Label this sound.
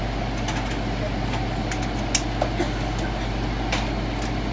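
airliner cabin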